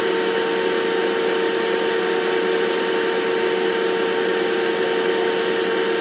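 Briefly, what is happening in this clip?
Paint booth ventilation fans running with a steady, loud drone and hum, with the hiss of a paint spray gun on top that drops back briefly several times as the trigger is let off.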